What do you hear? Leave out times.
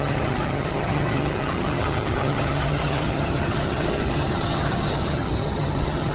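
Self-propelled forage harvester running while chopping corn, a steady mechanical drone under a high whine.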